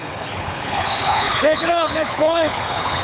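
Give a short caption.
Steady din of a volleyball tournament hall, with balls being hit and bounced on many courts.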